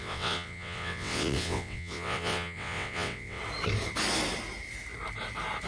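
Rottweiler in labour breathing hard and snuffling close to the microphone, with a soft rustle of tissue and a single sharp knock about four seconds in.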